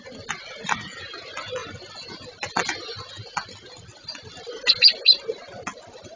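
California quail calling with three short, high chirps in quick succession about four and a half seconds in, over scattered faint ticks and clicks.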